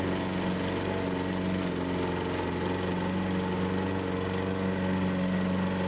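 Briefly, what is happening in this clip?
Radio-controlled lawn mower's engine running steadily while mowing grass.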